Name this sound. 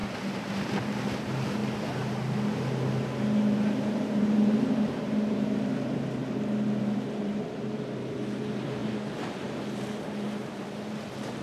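outboard motor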